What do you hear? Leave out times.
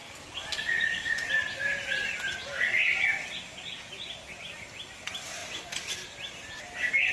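Birds chirping and calling.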